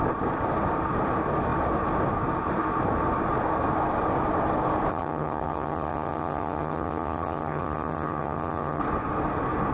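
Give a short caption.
A vehicle travelling at a constant speed, making a loud, even running noise with a steady hum that holds unchanged throughout.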